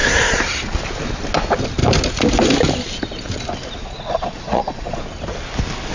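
A few sharp clicks and knocks of fishing gear being handled in an inflatable boat, with a landing net being picked up: one sharp click about one and a half seconds in, then a cluster of clicks and knocks a second later, fading to faint rustling.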